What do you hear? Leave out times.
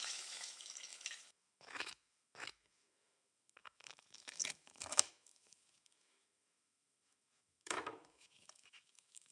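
Flour-coated masala chicken deep-frying in a steel pot of oil.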